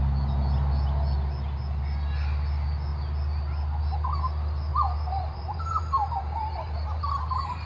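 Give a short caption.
Butcherbirds calling: short fluty notes that slide up and down, in a cluster of phrases, over a low steady rumble that fades away.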